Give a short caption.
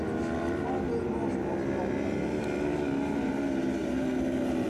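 Kart cross buggies' 500 cc motorcycle engines revving up and down as they race round a dirt track, several engines overlapping, their pitch rising and falling with each throttle change.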